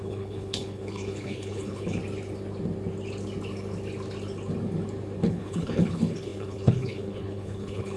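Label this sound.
hands handling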